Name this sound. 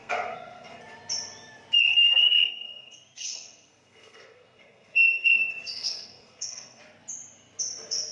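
bulbul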